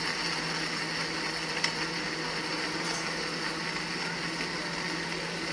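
Electric countertop blender running steadily, blending a red fruit drink in its jug, with a constant motor hum; it cuts off suddenly near the end.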